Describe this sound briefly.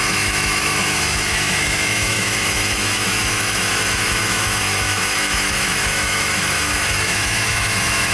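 Ryobi USB Lithium compact high-pressure inflator's small electric compressor running steadily.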